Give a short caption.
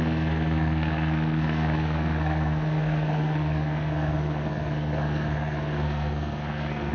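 A high-wing single-engine light plane passing overhead, its propeller engine running with a steady note.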